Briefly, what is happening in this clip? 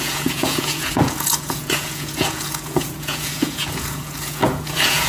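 Hands kneading soft dough in a plastic bowl.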